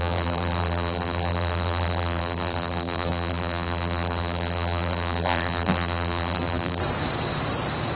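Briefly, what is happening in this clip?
Homemade pulse motor running very quietly on its capacitors.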